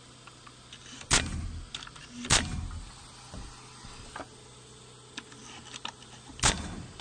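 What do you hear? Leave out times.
Framing nailer driving nails through a galvanized steel wind-brace strap into 2x4 wall studs.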